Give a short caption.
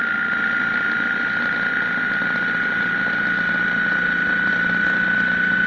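BMW R1150GS boxer-twin engine running loud under way, its whine slowly rising in pitch as the bike gathers speed.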